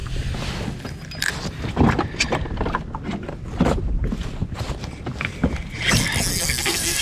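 Scattered knocks and clicks from gear being handled on a plastic fishing kayak, over a low rumble. A steady hiss joins about five and a half seconds in.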